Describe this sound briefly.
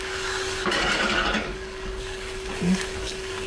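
Rubber spatula stirring and scraping beaten eggs in a non-stick frying pan as the omelette sets, with a faint sizzle.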